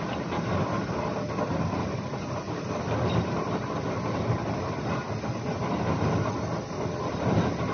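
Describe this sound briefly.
Steam roller approaching along a road, its engine chuffing in a regular beat with a hiss of steam, growing louder as it nears.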